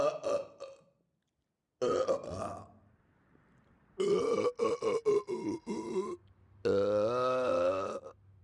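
A man's burps, five in a row, each lasting a second or two with short silences between. The fourth has a wavering, rippling pitch.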